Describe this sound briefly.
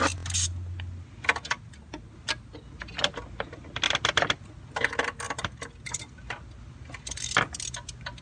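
Metal hand tools clinking and clicking irregularly against metal as the bolts of a car's thermostat housing are worked on.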